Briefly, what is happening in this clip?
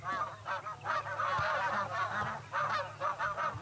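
A large flock of wild geese calling continuously, many short honking calls overlapping into one chorus, over a steady low hum.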